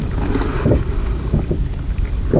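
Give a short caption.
A few dull knocks and thumps as a landed common dentex is handled in a landing net on a small inflatable boat.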